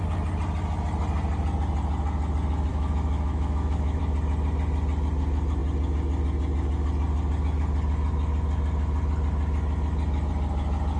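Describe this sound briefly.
Turbocharged Dodge Ram 5.2L Magnum V8 idling steadily, really loud, through a freshly built turbo exhaust that is only tack-welded, with quite a bit of exhaust leaking at the tacked joints.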